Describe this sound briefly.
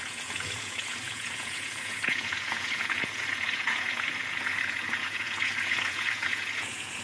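Marinated chicken pieces sizzling in hot oil in a non-stick wok.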